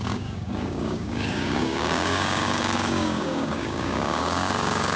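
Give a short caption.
Cruiser motorcycle doing a burnout, its rear tyre spinning on the pavement. The engine revs up and drops back several times.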